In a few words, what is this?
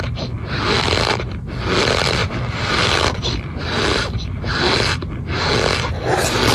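cornstarch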